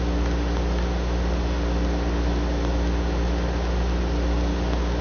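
Room air conditioner running: a steady low hum with fan noise.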